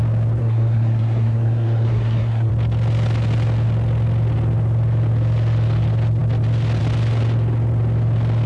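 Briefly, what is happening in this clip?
Airplane engine drone heard inside the cabin in flight.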